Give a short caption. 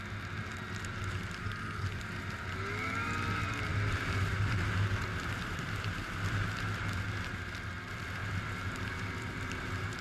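2006 Arctic Cat Sabercat 700 snowmobile's two-stroke twin engine running under throttle while the sled ploughs through deep powder.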